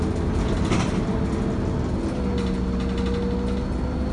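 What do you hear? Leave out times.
RTS city bus running under way, heard from inside: a steady engine and drivetrain rumble with a whine that wavers a little in pitch, and a few sharp knocks and rattles now and then.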